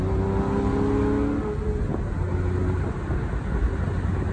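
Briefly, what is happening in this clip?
2008 Porsche 911 Carrera S's flat-six engine heard from inside the cabin, repeatedly rising in pitch as the car accelerates and dropping back as it eases off or changes gear, over steady road noise.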